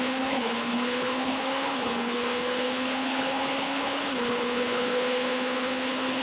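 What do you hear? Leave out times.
Onboard sound of the Toyota TS040 Hybrid LMP1 race car's V8 engine at racing speed.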